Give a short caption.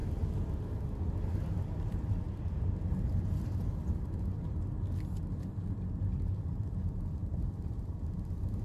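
Steady low rumble of a car's engine and road noise, heard from inside the cabin while driving slowly.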